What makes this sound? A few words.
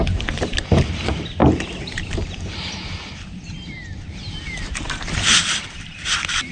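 handling noise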